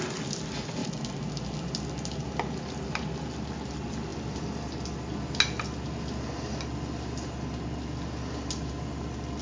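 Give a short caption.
A spoon scooping and stirring through a dressed orzo pasta salad in a stainless steel bowl, over a low steady hiss. A few sharp knocks of spoon and bowls come through it.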